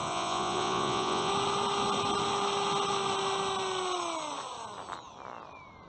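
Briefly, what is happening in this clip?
Bixler 2's electric brushless motor and pusher propeller whining under throttle, heard from the onboard camera.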